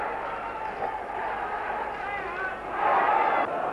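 Noise of a large football crowd on the terraces, a steady hubbub that swells for under a second about three seconds in.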